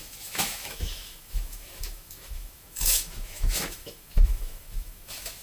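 Paper plates being handled and pressed onto a cardboard box, giving light rustles and taps. A short scratchy rasp comes about two and a half seconds in, and a sharp thump about a second and a half later.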